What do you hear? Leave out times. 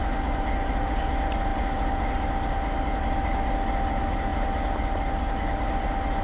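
Czech class 754 'Nurka' diesel locomotive idling at a standstill, with a steady low engine rumble and a steady high-pitched whine held over it.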